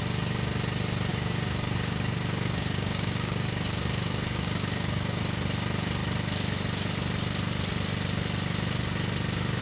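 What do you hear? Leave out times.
Excavator-mounted Word hydraulic rock drill hammering steadily and rapidly as it drills into the ground, over the excavator's engine running at a constant speed.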